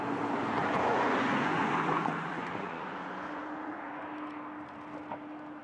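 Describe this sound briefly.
Pierce fire apparatus driving off on an emergency response, engine and warning sounds fading with distance.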